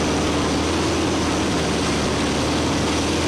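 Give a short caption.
Off-road 4x4 engine running loud and steady at raised revs while winching.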